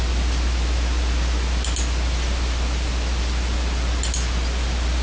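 Three faint computer mouse clicks about two seconds apart, each a quick double tick of button press and release, over a low steady hum.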